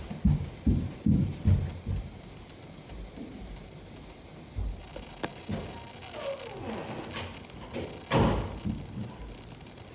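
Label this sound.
footsteps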